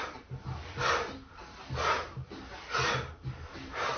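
Hard, rhythmic breathing from exercise: a sharp puff of breath about once a second, in time with the twists of bicycle crunches.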